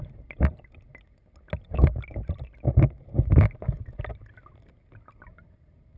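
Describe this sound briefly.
River water splashing and gurgling against a GoPro camera's housing as it goes into the water. Underwater it picks up muffled knocks and bubbling.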